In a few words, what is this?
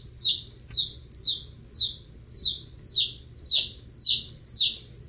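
chick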